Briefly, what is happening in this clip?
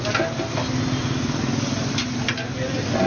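Masala sizzling in a frying pan on a gas burner, with sharp metal clinks and scrapes from a ladle and a steel plate against the pan. A steady low hum runs underneath.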